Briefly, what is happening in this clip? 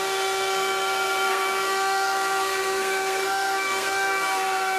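Router in a router table running at full speed, a steady high motor whine, while a bearing-guided bit cuts the curved edge of a walnut frame piece.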